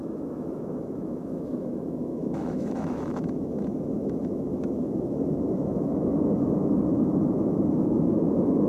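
Airbus A330-200's twin jet engines at takeoff power on the takeoff roll: a steady roar that grows louder as the airliner approaches.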